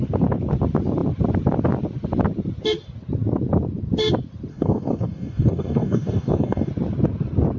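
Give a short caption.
Steady noise of a vehicle driving down a winding hill road, engine and road noise heard from on board.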